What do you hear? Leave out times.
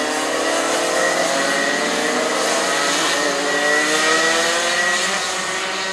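Several two-stroke racing kart engines running hard together, their overlapping notes repeatedly falling away and climbing again as the karts lap.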